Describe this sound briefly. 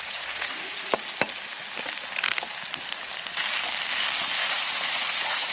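Chopped onions and green peppers sizzling steadily in hot oil in a frying pan.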